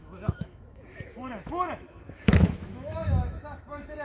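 A ball struck hard on a training pitch: one loud, sharp thump about two and a half seconds in, with a smaller knock near the start. Short voice calls come just before and after the thump.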